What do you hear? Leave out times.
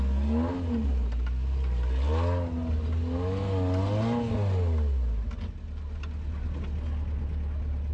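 Suzuki Gypsy off-roader's engine revving up and down several times under load as it drives over a dirt track.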